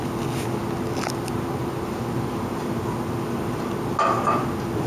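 Food containers handled on a tabletop: a light tick about a second in and a short clatter about four seconds in, over a steady hum of room tone.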